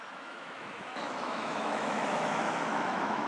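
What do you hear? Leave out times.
Road traffic noise passing by, an even rushing hum with a vehicle's engine showing as a low drone.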